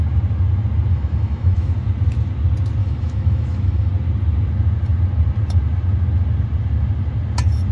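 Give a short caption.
Steady low hum filling a camper van's interior.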